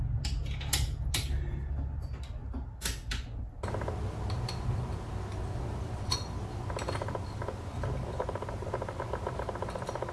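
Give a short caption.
Torque wrench making sharp metallic clicks, a few at a time, as the case bolts of a Subaru STI engine block are tightened.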